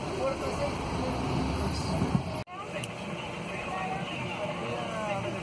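Low, steady car and traffic rumble heard from inside a car, with faint voices in the background. The sound drops out sharply for an instant about two and a half seconds in, at an edit cut.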